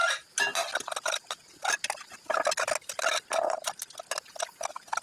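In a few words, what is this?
spatula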